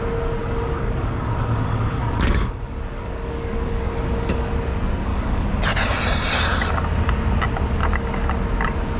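A car door shuts with a single loud thump about two seconds in. Then the R32 Skyline GT-R's fuel filler cap is unscrewed, with a short hiss lasting about a second and a few light clicks. A steady low rumble and hum run underneath.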